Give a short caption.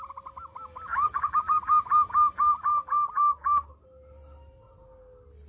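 Zebra dove (perkutut) singing.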